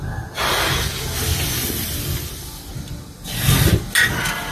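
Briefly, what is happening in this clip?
Breathing close to the microphone: a long soft exhale.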